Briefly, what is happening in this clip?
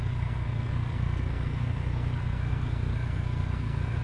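Sport motorcycle engine idling steadily at a standstill.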